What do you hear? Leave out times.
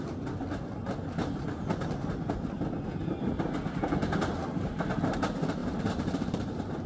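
Stock of firecrackers burning and going off in a fireworks shop fire: a dense, unbroken crackling clatter over a steady rumble.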